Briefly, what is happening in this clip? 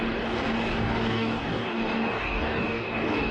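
R160 subway train pulling out and running past on the platform track: a loud rumble with repeated sharp clacks of wheels over rail joints and a steady high-pitched tone held through most of the pass.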